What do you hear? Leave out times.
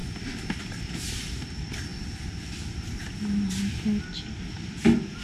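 Footsteps on a tiled floor at an even walking pace over a low steady rumble.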